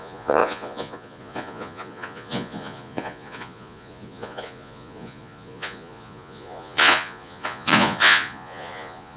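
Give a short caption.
Chunks of raw onion dropped by hand from a plastic lid into a plastic jar, with the lid and jar being handled: scattered soft taps and clicks.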